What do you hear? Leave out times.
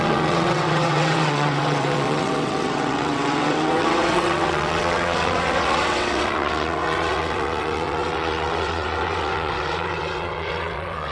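Quicksilver Sport II ultralight's two-stroke engine and pusher propeller droning steadily in flight.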